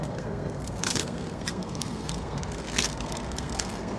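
Thin clear plastic sheeting crinkling and crackling as it is handled and pressed against a railing, with two louder rustles about a second in and at about three seconds.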